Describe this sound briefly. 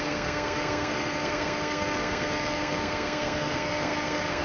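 Electric motor and propeller of an FPV model aircraft, heard from its onboard camera.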